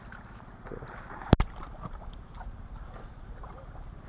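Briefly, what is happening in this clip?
Shallow creek water running steadily over rocks.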